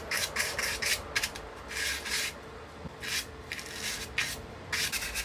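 Dry bristle paintbrush brushing dust off old speaker cones and their frames: quick scratchy strokes, several a second, in an uneven rhythm with a short pause midway.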